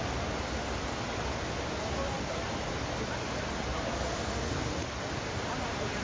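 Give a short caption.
FlowRider sheet-wave machine running: a thin sheet of water is pumped at speed up the ride surface, making a steady, even rushing noise.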